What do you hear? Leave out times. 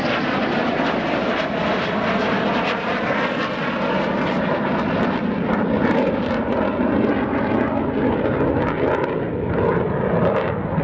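Continuous loud jet engine noise from USAF F-15 fighter jets flying past and banking away. The twin turbofan engines give a rushing roar.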